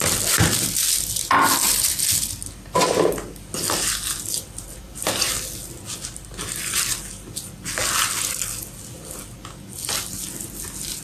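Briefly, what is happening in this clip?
A spoon stirring and scraping through mashed potato and flour in a plastic bowl.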